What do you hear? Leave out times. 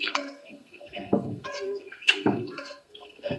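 Hands rummaging through seafood boil in a large glass bowl of sauce: irregular wet squelching and sloshing, with small clicks and taps against the glass.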